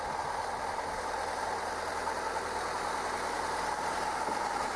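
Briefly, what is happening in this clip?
A narrow-gauge field-railway train running, the noise getting louder as a small diesel locomotive on the parallel track comes alongside.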